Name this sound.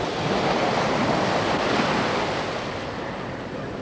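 sea waves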